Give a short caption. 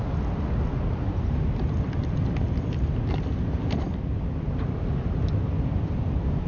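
Steady low rumble, with scattered clicks and knocks of fishing gear and a plastic tackle box being handled.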